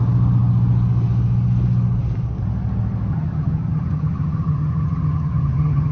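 A vehicle driving on the road, heard from inside the cab: a steady engine and road drone that eases slightly about two seconds in.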